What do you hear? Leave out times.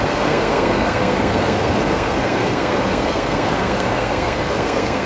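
Steady rain falling on tree foliage, an even hiss with occasional sharper drop ticks.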